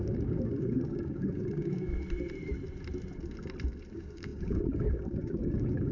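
Underwater sound picked up by a GoPro in its waterproof housing: a loud, dense low rumble of water moving around the camera, with scattered sharp clicks and crackles.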